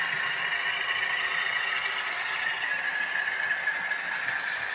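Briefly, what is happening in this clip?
OO gauge model train running along the track: a steady rattle and clatter of the coaches' wheels on the rails, with a high hum that drifts slowly in pitch.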